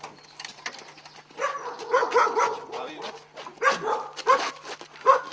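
A dog yipping and barking repeatedly over a steady low hum.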